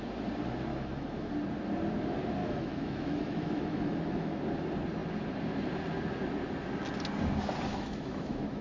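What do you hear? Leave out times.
Car interior noise while driving.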